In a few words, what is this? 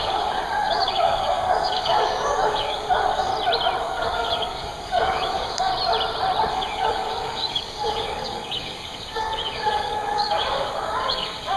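hounds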